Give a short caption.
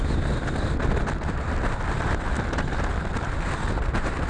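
Steady rumble and hiss of a car driving along at road speed: engine, tyre and wind noise.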